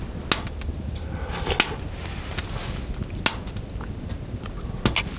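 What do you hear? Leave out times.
A spoon clicking against a bowl of hot soup: five sharp, separate clicks, the last two close together.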